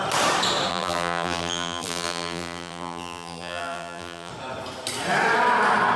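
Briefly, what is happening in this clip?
Badminton rally in an echoing hall.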